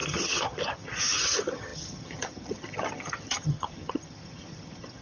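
A man chewing a mouthful of pepperoni pizza, with soft chewing noises at first and then a string of short, sharp mouth clicks and smacks that die away in the last second.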